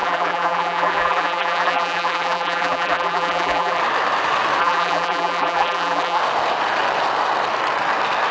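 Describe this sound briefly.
Garden-scale model train running along its track, a steady rolling noise of wheels on rails heard from a camera riding on the train.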